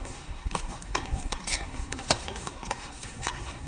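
Tennis practice on a hard court: racquet strikes and ball bounces, heard as a string of sharp, irregular knocks, several a second at times, over a low background rumble.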